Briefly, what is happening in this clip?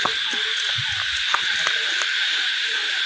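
Night chorus of insects, a steady high-pitched buzz, with frogs calling in short repeated notes.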